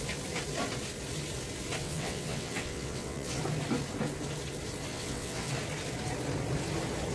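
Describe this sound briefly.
A steady hiss and low hum of background noise, with a few light clicks and scrapes as a metal palette knife scoops chocolate ganache from a tub and spreads it on cake layers on a steel table.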